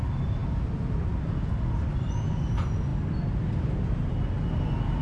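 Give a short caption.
Steady low rumble of street traffic, with a few faint knocks of a cleaver and tongs on a wooden chopping block.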